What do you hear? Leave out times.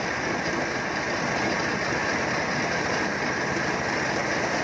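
Engine-driven corn sheller running: the small engine and the belt-driven shelling drum make a steady, continuous mechanical din.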